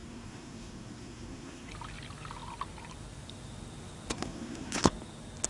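Milk poured from a small jug into a cat's dish, a brief soft trickle, followed by several short sharp clicks as the cat laps and eats from the dish.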